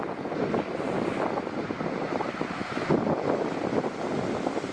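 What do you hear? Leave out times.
Diesel engine of construction machinery running steadily, with wind buffeting the microphone.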